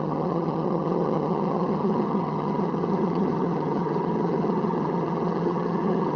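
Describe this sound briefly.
LARC-LX amphibious cargo vehicle's diesel engines running steadily.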